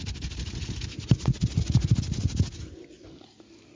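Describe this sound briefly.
Oil head massage.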